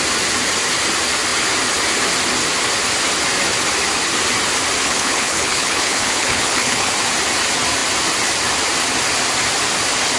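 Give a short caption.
A steady, even hiss with no distinct events, like rushing water or constant background noise.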